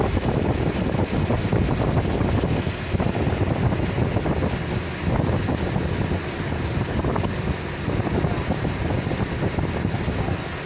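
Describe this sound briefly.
Wind buffeting a mobile phone's microphone over choppy river water: a loud, rushing noise that gusts up and down, with no steady engine tone standing out.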